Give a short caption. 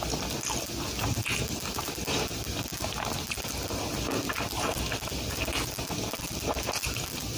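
Close-miked eating sounds: fingers squishing rice and dal, and chewing with crunchy bites of a batter-fried green chilli fritter (mirchi bajji). Many small wet clicks and crackles throughout.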